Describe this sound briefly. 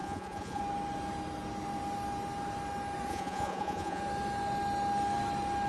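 Intermediate-frequency induction furnace running, giving a steady high-pitched whine over a broad mechanical hum.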